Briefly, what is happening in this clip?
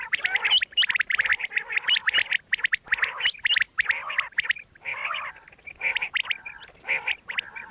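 Quail calling: a dense, unbroken run of short chirping notes, many of them overlapping.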